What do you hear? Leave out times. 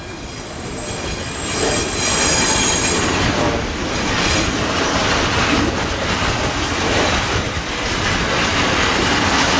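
Freight train of tank and covered wagons hauled by an electric locomotive rolling slowly past on curved track.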